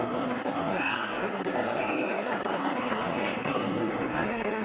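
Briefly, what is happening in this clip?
Concrete block-making machine and a forklift running together: a loud, steady, dense mechanical noise.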